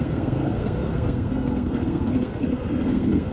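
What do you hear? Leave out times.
Dirt bike engine running under load, the throttle opened and closed over and over as the bike picks its way along the trail.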